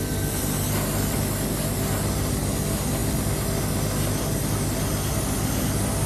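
Gravity-feed airbrush spraying flat black undercoat paint: a steady air hiss that breaks off briefly near the end, then resumes.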